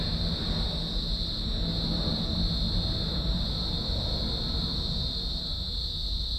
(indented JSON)
{
  "title": "cicada and aeroplane drone",
  "date": "2010-12-10 12:27:00",
  "description": "captured for (un)pleasant over drones",
  "latitude": "-33.91",
  "longitude": "151.16",
  "altitude": "13",
  "timezone": "Australia/Sydney"
}